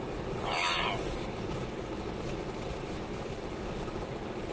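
Steady road and engine noise inside a moving car's cabin, with a brief voice sound right at the start and a short hiss about half a second in.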